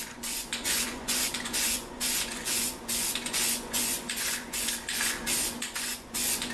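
Aerosol spray paint can sprayed in rapid short bursts, two or three a second.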